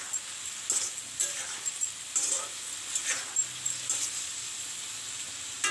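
Prawns sizzling in mustard oil in an iron kadai, fried until their water cooks off, while a metal spatula scrapes and knocks against the pan about twice a second. The stirring stops about four seconds in, leaving the steady sizzle, and a ringing clank of the spatula against the pan comes near the end.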